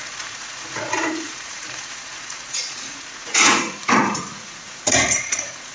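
Slotted metal spatula stirring and turning cooked vegetable rice in a frying pan, with a faint steady hiss. Four quick scraping strokes come in the second half.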